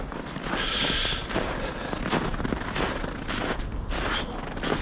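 Footsteps in snow at a steady walking pace, a short step sound roughly every half second to second.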